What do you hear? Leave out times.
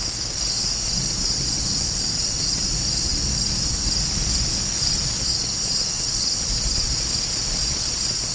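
A night insect chorus, a steady pulsing chirr.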